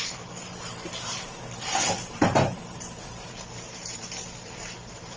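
Diced apple pie filling simmering in a pan, its thick sugary sauce bubbling and crackling as the liquid cooks off, with a few louder pops near the middle. A low steady hum runs underneath.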